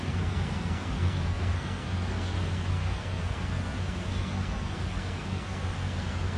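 Steady low rumble with a hiss over it, the drone of road traffic on the bridge overhead.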